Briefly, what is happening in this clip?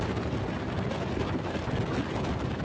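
Wind rushing over the microphone of a Honda Pop 100 motorcycle cruising at a steady speed, with its small single-cylinder engine running underneath at an even pitch.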